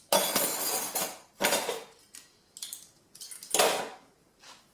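Metal spoons clattering against each other and a plastic cutlery drawer tray as they are put back into it by hand, in several short bursts.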